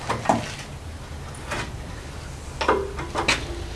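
Handling noise on a handheld tile saw's aluminium guide rail: about six light clicks and knocks, spread out, with the saw's motor not running.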